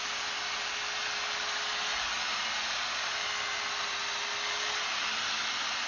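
Corded electric hedge trimmer running steadily with its blades cutting along the side of a hedge: a constant motor buzz with a steady hum under it.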